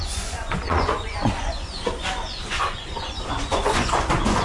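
Chickens clucking in the background, with short high calls scattered throughout. A single sharp knock comes about a second in, over a steady low hum.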